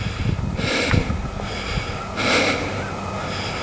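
A person breathing close to the microphone: two soft, hissy breaths about a second and a half apart, over a faint outdoor hush.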